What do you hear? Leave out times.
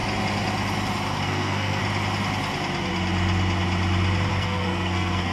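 Tractor engine running as it tips a loaded hydraulic trailer of sand and earth, its pitch shifting a little.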